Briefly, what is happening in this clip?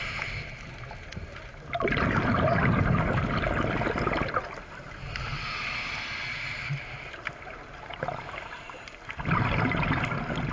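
Scuba diver's breathing through a regulator, heard through a GoPro's underwater housing.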